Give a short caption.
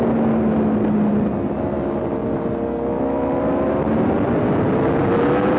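Yamaha R1 inline-four engine at high revs on a track lap, heard through heavy wind rush at speed.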